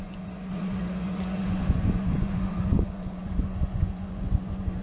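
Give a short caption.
Jet ski engine pumping water up the hose to a flyboard, a steady drone that holds one pitch, with wind buffeting the microphone in gusts.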